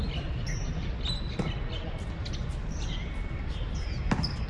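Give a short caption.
A basketball bouncing on an outdoor court.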